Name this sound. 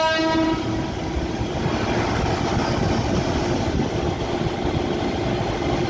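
train horn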